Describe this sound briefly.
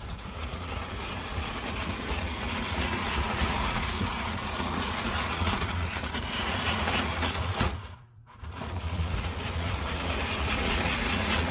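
American Flyer S gauge model passenger train running on its metal track: a steady motor rumble with fine, rapid wheel clatter.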